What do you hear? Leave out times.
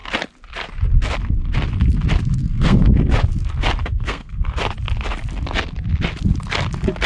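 Footsteps crunching on a gravel trail at a steady walking pace. At times there are stretches of low wind rumble on the microphone.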